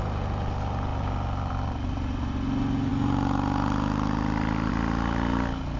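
Harley-Davidson Dyna's V-twin running through a Bassani Road Rage 3 exhaust while riding. The engine note climbs under throttle from about halfway through and drops off near the end.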